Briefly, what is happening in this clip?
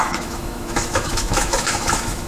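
Foil-wrapped trading card packs crinkling and rustling as hands lift them out of an opened cardboard box, a run of short crackles and small clicks.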